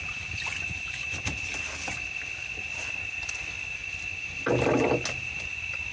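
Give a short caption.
A hooked flathead catfish splashing at the water's surface beside a boat as it is steered toward a landing net.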